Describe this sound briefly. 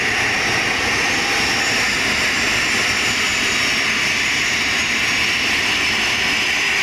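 Boeing 737-300's CFM56-3 turbofan engines running at high power: a loud, steady jet roar with a whining tone.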